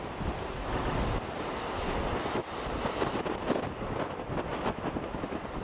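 Wind buffeting the microphone in gusts over the steady wash of sea surf breaking into a cove.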